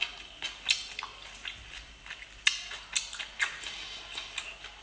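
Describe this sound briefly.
Close-up eating sounds: chewing steamed garlic-topped oysters, with irregular sharp wet clicks and taps.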